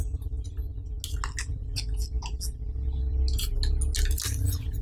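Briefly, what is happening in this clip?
Hands handling a MacBook Air laptop in its clear protective plastic film: scattered crinkles and light clicks of the plastic, some sharper than others, over a low steady background hum.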